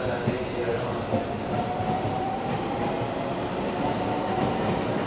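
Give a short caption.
A JNR 113-series electric multiple unit pulls into a station platform, its wheels rumbling and clattering over the rails.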